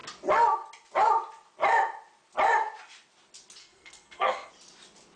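Beagle barking: four loud barks in quick succession, then one more a moment later.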